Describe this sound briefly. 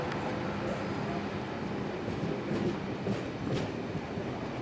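Railway carriage rolling slowly.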